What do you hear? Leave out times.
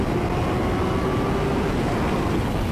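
Motorcycle engine pulling hard through a roll-on acceleration, its pitch rising slowly, under heavy wind noise.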